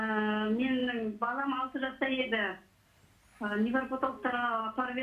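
Speech: a voice talking in short phrases, with a brief pause about two and a half seconds in.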